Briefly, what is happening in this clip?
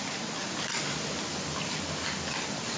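A dog chewing a raw carrot: a few sharp, crisp crunches with pauses between them.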